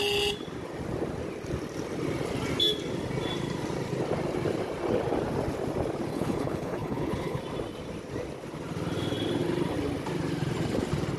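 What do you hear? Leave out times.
Motorcycle riding along a busy city street: steady engine and road noise with wind on the microphone.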